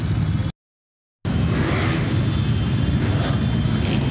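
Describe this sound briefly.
A large group of motorcycles idling together.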